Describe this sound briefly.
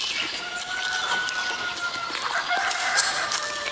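A rooster crowing: a quick run of clucks.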